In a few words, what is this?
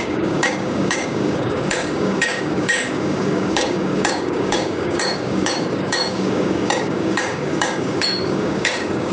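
hammer on anvil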